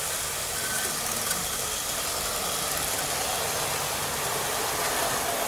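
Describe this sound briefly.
Aster gauge 1 live steam model of a Bavarian S 2/6 running on garden-railway track, its wheels rolling on the rails with the exhaust steam.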